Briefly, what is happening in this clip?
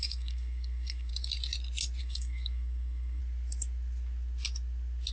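Computer keyboard keys being typed in short, irregular clicks as an email address and password are entered, over a faint steady low hum.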